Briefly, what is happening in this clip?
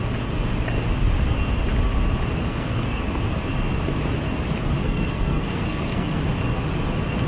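Night ambience.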